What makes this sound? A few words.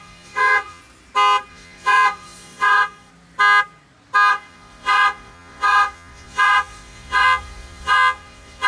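car alarm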